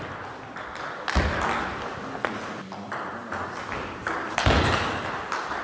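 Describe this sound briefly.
Table tennis rally: the plastic ball clicking sharply off the bats and table in quick succession, ringing in a large sports hall, with a few dull thuds from footwork on the floor. A short rush of noise comes first.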